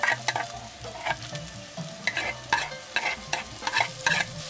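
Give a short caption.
Chopped onions and green chillies sizzling in hot oil in a pot, with a wooden spoon clicking and scraping against the pot as they are stirred.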